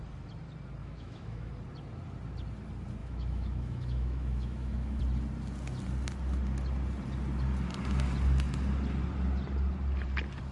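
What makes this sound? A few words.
vehicle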